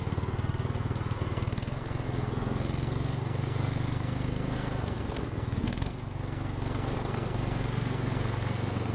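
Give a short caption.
Small gas engine on a homemade track sled starting with the choke on, catching almost at once and running steadily.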